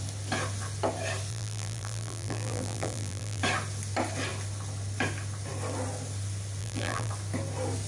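Metal spatula stirring and scraping spiced boiled black chickpeas in a frying pan, in irregular strokes of a few a second against a light sizzle. A steady low hum runs underneath.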